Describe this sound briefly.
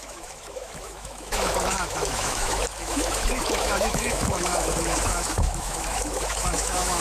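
Lake water and broken ice slush splashing, with ice chunks clinking and knocking, as people in a hole in lake ice struggle to climb out onto the edge.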